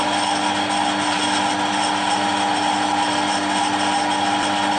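A steady hum runs throughout. Light metallic handling noises sit over it as a lathe chuck key is turned and a steel workpiece is handled at the chuck.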